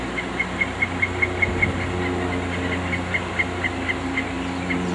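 Outdoor ambience: a steady low machine hum, with a quick run of short high chirps repeating about five times a second and pausing now and then.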